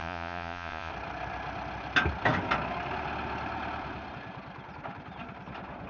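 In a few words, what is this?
tractor engine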